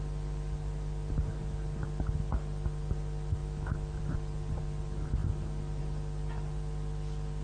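Steady electrical hum in the microphone and PA chain, with a scattering of short knocks and bumps from a handheld microphone being handled and set up, mostly in the first five or so seconds.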